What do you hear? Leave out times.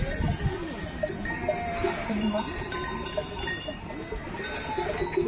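Small bells on a flock of sheep tinkling irregularly, with a sheep bleating now and then.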